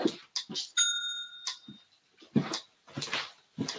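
Footsteps and light knocks of someone moving about and handling objects, with a single clear ringing ding about a second in that dies away within a second.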